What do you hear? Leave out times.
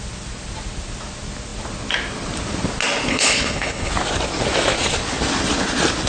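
Scattered metallic clicks and taps as small parts and a tool are handled at a motorcycle engine's crankcase, with a few short scraping rustles in between.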